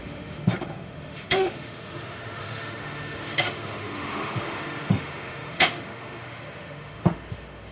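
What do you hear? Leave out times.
Tyre lever clanking against the wheel rim as a car tyre's bead is levered onto the rim by hand: about a dozen sharp metallic knocks at irregular intervals, over a steady background hum.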